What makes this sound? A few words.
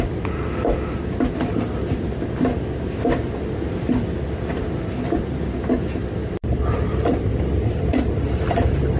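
stitch pick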